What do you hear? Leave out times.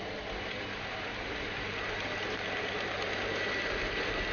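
A steady mechanical running sound with a thin high whine, growing steadily louder.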